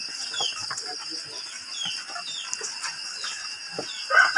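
A rooster starts crowing about four seconds in, over a steady high insect chorus and a short falling chirp repeated about twice a second.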